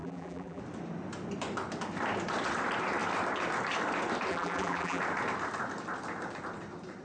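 Audience applauding: a few scattered claps about a second in, swelling into full applause, then dying away near the end, over a steady low room rumble.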